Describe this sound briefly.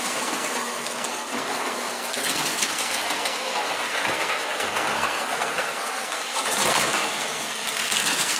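Lionel toy train locomotive's electric motor and gears running as it pulls tin-plate cars around the track.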